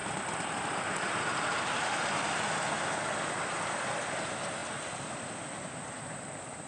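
Vehicles driving past close by on the road, among them a pickup truck: tyre and engine noise that swells about one to two seconds in and then slowly fades away.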